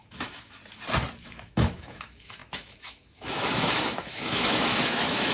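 A few sharp knocks as a plastic bucket lid is pressed down shut, the loudest a little under two seconds in. Just past halfway a steady hiss sets in and holds.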